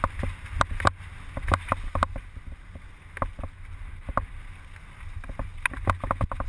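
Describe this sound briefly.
Mountain bike descending a dirt singletrack at speed: steady low wind rumble on the microphone.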